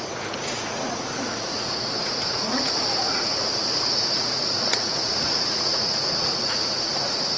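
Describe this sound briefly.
Insects calling in a steady, high-pitched drone, faint.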